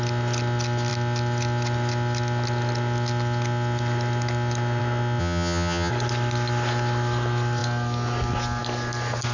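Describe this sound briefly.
A steady electrical hum.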